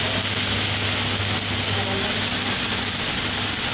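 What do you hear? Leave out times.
Greens sizzling in a frying pan over a gas flame as they are stirred with a wooden spatula.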